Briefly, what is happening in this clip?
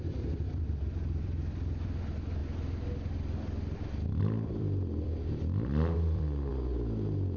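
Seat Ibiza 6L engine heard through a handmade sport exhaust: running with gentle rises and falls in revs.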